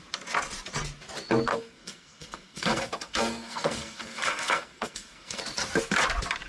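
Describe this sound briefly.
Irregular knocks, clacks and cracks of hand work with hard objects, with short stretches of scraping and rustling in between.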